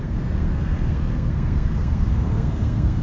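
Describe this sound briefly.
Car traffic on a city road: a steady low road rumble.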